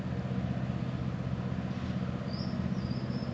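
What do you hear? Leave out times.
An engine idling steadily: a low, even hum.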